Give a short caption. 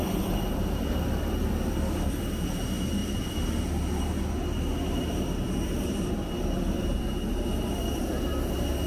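Jet airliner cabin noise.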